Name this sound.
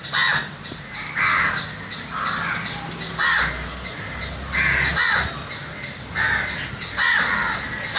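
crow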